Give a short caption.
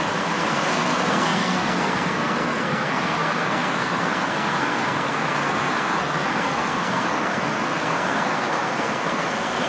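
Road traffic.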